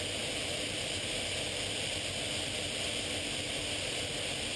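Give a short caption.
Steady, loud engine and rushing air noise inside the closed cockpit of a small military-style trainer aircraft in flight, unchanging throughout.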